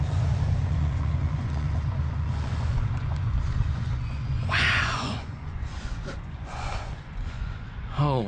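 A road vehicle's engine running with a steady low hum that fades away after about four seconds, and a short hiss about five seconds in.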